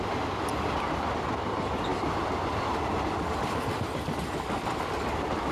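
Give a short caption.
A WDG4 (EMD GT46MAC) diesel locomotive with a two-stroke engine hauling a passenger train past.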